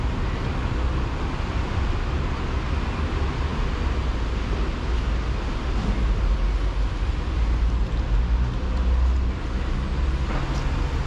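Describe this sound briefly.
Steady city street traffic on wet roads.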